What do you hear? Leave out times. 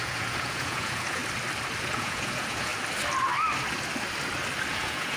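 Steady outdoor background hiss.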